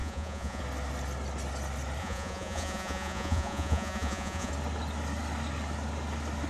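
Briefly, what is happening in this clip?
Diesel engine of a heavy earthmoving machine running under load with a steady low rumble.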